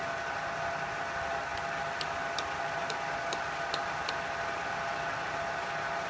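Benchtop belt sander running steadily with an even motor hum. A run of sharp ticks comes in the middle.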